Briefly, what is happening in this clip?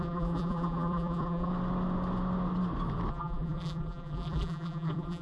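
Peugeot 206 Rally Cup car's engine heard from inside the cabin, driven hard: the pitch climbs through each gear and drops sharply at every upshift.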